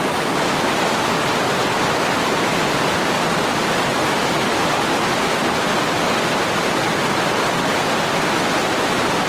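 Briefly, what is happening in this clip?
A rocky mountain stream rushing over boulders: a steady, unbroken rush of water.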